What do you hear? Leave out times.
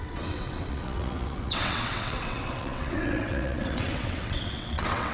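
Badminton rally: rackets striking the shuttlecock with sharp cracks, and shoes squeaking high on the court floor, in a reverberant sports hall.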